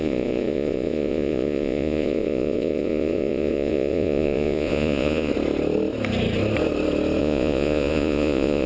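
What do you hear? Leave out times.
Enduro dirt bike engine running under changing throttle while riding a rough dirt trail, its pitch climbing and dropping over and over as the rider works the throttle and gears.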